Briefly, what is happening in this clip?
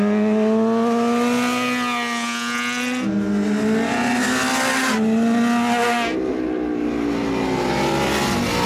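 Sport motorcycle engines running hard through a tight corner, one bike after another. Each engine's pitch dips as the bike slows into the bend and climbs again as it accelerates out.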